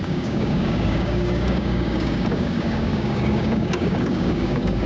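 Suzuki Samurai's 1.3-litre four-cylinder petrol engine running steadily as the open-topped 4x4 crawls over rough forest ground, heard from inside the cabin, with a light click about four seconds in.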